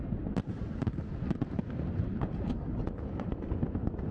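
Fireworks going off in quick succession: many sharp cracks and pops over a continuous low rumble of bursts.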